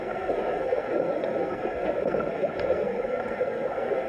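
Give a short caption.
Underwater pool ambience heard through a submerged camera: a steady rushing water noise with a few faint steady tones.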